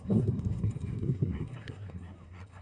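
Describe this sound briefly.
German Shorthaired Pointer growling low in several bursts as it bites and pulls on a hanging rope tug toy.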